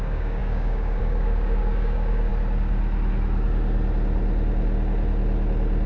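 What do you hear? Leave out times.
CAT 289C compact track loader's diesel engine running steadily.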